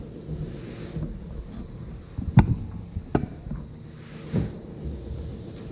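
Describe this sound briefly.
Scattered knocks and clatter of workshop handling, a few at a time.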